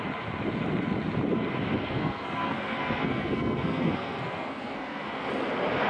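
Boeing 777-200ER jet engines on final approach: a steady rushing noise with a faint high whine, growing louder near the end, with wind buffeting the microphone.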